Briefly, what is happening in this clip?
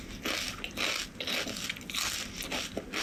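Close-miked chewing of pani puri.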